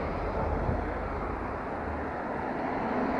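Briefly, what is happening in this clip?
Passing cars and road noise heard from a moving bicycle, with wind on the microphone.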